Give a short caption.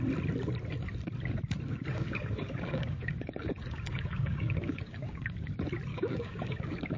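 Water noise picked up by a camera held underwater.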